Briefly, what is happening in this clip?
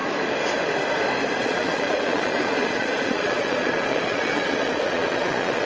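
Covered hopper cars of a long freight train rolling past: a steady noise of steel wheels on rail.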